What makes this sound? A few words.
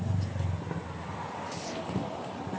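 vehicle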